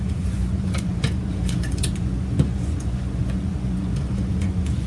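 Tape runner laying adhesive on the back of a paper circle: faint, scattered clicks and ticks, over a steady low electrical hum.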